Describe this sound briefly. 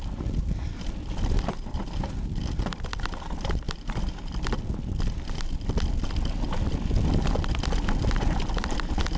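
Hardtail mountain bike ridden down a rocky trail, heard through a camera duct-taped to the handlebars: constant rattling and knocking of the bike and camera mount over rocks and roots, over a deep rumble of vibration and wind on the microphone.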